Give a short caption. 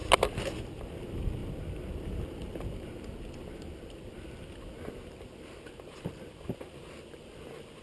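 Mountain bike riding fast down a dirt forest trail, heard from a GoPro on the rider: a steady rush of wind on the microphone and tyre noise, with knocks and rattles as the bike hits bumps.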